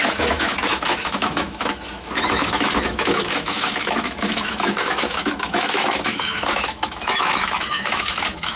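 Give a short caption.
Twin-shaft shredder's rotating steel cutter discs chewing through a plastic printer: a dense, continuous run of cracking, snapping plastic and clinking fragments, with a few brief lulls.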